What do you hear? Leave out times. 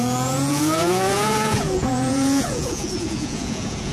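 Nissan Skyline R34 GT-R tuned to about 1000 hp, heard from inside the cabin under hard acceleration: the engine note climbs steeply through the gears in three long pulls, dipping briefly at each shift.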